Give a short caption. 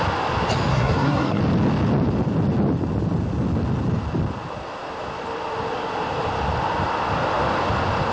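Wind buffeting a camcorder microphone.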